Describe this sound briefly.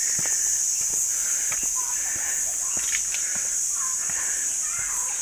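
Footsteps on stone steps and a cobbled path, with faint bird calls and a steady high hiss in the background.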